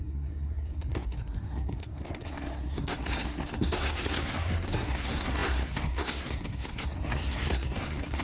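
Clear plastic packaging bags crinkling and rustling as bagged jeans are handled and shuffled in a box, starting about a second in, over a steady low rumble.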